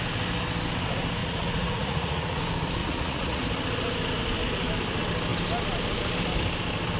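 Large diesel coach engine idling steadily close by, a constant low hum with no revving.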